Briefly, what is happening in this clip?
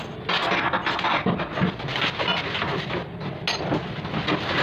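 Irregular clinks, clicks and rustles as the metal parts and cardboard packaging of a new sensor faucet are handled and unpacked, over a steady low hum.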